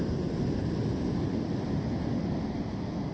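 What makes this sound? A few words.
wind and waves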